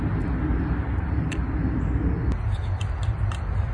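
Low outdoor background noise, a steady low rumble, with a few faint light clicks scattered through it.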